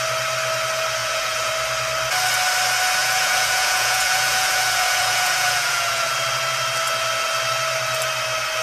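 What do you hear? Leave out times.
Cooling fans of a small Supermicro server running at high speed under full CPU load: a steady whine over a hiss.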